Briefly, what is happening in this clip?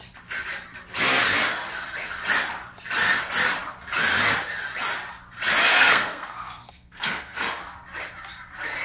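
Brushless electric motor and drivetrain of a Losi Mini-T 2.0 1/18 scale RC truck whirring in many short bursts as the throttle is blipped on and off, with its tyres running on a bare concrete floor.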